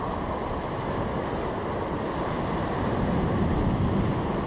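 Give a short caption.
Sea surf washing, with wind buffeting the microphone.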